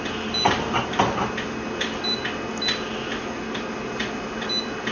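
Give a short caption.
Short high beeps from a multifunction copier's touchscreen as its on-screen buttons are pressed, coming singly and in quick runs, over the machine's steady low hum.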